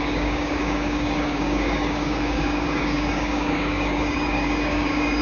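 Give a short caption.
A 22 kW single-shaft multi-rip circular saw machine runs steadily with a constant hum under a hiss while it rips a stack of thin HDF sheets into strips.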